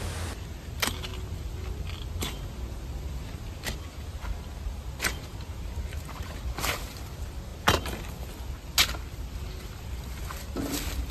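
Taro stalks being cut or snapped off: a string of about eight sharp snaps, irregular, roughly one every second or so.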